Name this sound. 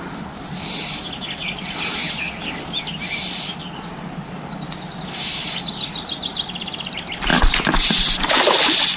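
insects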